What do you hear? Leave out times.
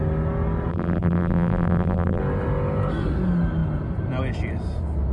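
2022 Subaru WRX's turbocharged flat-four, fitted with an ETS intake and running the stock factory map, under full throttle in third gear, heard from inside the cabin.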